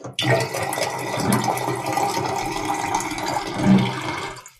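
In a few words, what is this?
water dispenser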